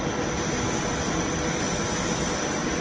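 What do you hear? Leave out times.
Plastic film blowing machine running: a steady mechanical noise with a constant high whine.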